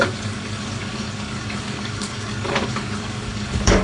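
A refrigerator door is opened and a bottle taken out, with a few light clicks and knocks, then the door shuts with a loud thump near the end. A steady hiss and low hum run underneath.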